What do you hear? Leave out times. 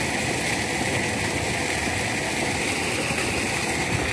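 Sand-and-water slurry gushing from a sand-pump discharge pipe and splashing into a flooded plot.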